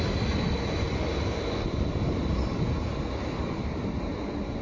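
Electric multiple-unit passenger train rolling slowly past along the platform as it pulls in: a steady low rumble of wheels on rails with a faint, steady high whine above it, easing off a little toward the end.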